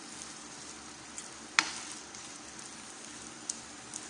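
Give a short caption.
Sticky glutinous rice in coconut milk and brown sugar sizzling steadily in a metal pan over a gas flame, as the mixture cooks down and starts to release oil at the edges.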